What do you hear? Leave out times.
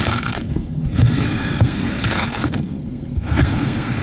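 Kinetic sand being cut and crushed: a run of crisp, grainy crunching strokes with short pauses between them.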